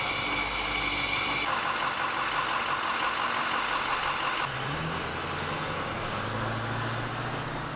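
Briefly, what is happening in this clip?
Diesel school bus engine idling at the tailpipe just after starting.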